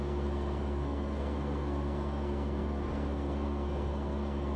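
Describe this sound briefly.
Single-engine light aircraft's piston engine and propeller heard from inside the cockpit during the takeoff run.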